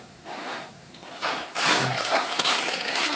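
A clear plastic bag of spare quadcopter parts crinkling as it is picked up and handled, starting about one and a half seconds in after some quieter handling noise.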